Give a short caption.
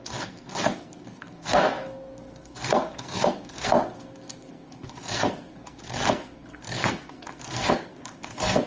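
Chef's knife dicing an onion on a plastic cutting board.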